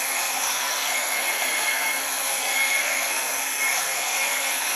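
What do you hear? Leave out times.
Small hair dryer running on its low setting, blowing air across wet acrylic paint: a steady hiss of air with a high, even motor whine.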